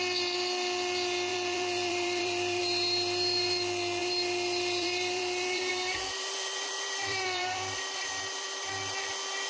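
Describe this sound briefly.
Dremel rotary tool running at high speed as its bit carves wood: a steady high whine that dips briefly in pitch a few times as the bit bites in.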